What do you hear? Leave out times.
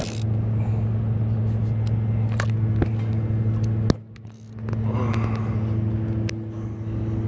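Fast river current rushing under a steady low hum, with scattered clicks and scrapes of close handling.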